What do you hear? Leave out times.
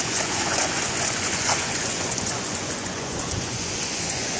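Shallow creek water rushing steadily over limestone ledges.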